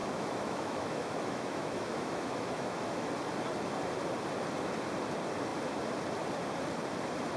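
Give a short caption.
River whitewater rushing steadily as the rapid churns over a standing wave.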